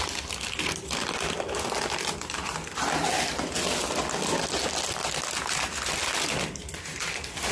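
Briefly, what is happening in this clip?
A few sharp clicks and knocks.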